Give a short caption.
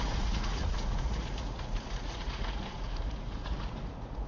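Wind buffeting the microphone of a camera on a moving bicycle, a steady low rumble.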